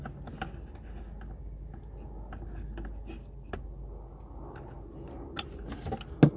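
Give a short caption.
Plastic dashboard trim clicking and rattling as the FJ Cruiser's gauge pod and its cover are handled and unclipped from the dash: irregular sharp clicks.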